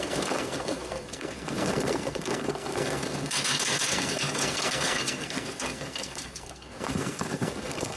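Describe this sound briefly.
Charcoal briquettes poured from a paper bag into metal chimney starters.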